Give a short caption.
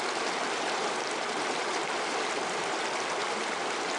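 Shallow river rapids rushing and splashing over boulders: a steady, even rush of water with no let-up.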